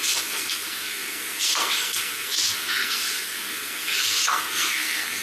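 A few short, light clicks and rustles in a small room, the loudest about four and a half seconds in.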